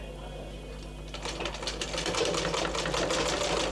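Domestic sewing machine starting to stitch about one and a half seconds in, a rapid even ticking of the needle and feed as lace is sewn onto fabric.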